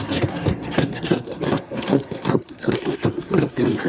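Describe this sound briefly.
Metal scraper rasping along the edge of a skylight frame in quick, irregular strokes, scraping off the old disintegrated gasket and sealant residue.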